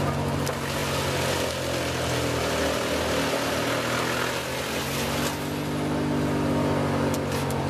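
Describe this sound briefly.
Forwarder-mounted wood chipper on a Komatsu 890.3 chipping crane-fed logging slash: a loud, steady engine-and-drum din with crackling from the branches being shredded. The engine note dips and recovers several times as loads of branches go in.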